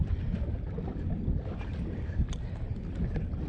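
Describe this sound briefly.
Wind buffeting the microphone out on open water, a steady low rumbling noise.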